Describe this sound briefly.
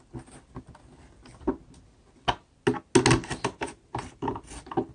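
Small irregular metal clicks and rattles as a 21700 series bus bar is fitted over the battery modules' terminal bolts and its nut is run down with a small hand nut driver, with several quick flurries of clicks.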